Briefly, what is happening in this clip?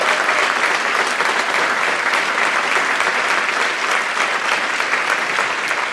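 Large audience applauding steadily in a theatre auditorium.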